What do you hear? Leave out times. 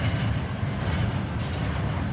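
Freight train flatcars loaded with steel slabs rolling past at close range: a steady heavy rumble of steel wheels on the rails, with many short knocks and clanks from the cars.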